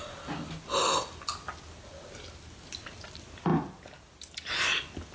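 A person chewing and blowing out hard breaths through the mouth against the burn of a just-bitten habanero pepper, one strong exhale about half a second in and another near the end. A single sharp knock about three and a half seconds in is the loudest sound.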